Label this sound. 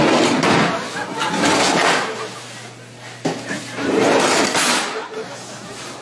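drawer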